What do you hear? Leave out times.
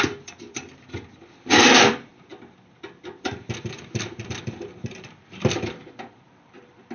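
Thin sheet-metal stove parts and small screws and nuts being handled while the stove door is screwed on: intermittent clinks, rattles and scraping of metal, with a few louder clatters scattered through.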